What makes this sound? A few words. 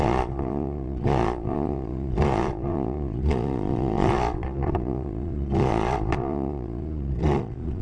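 car exhaust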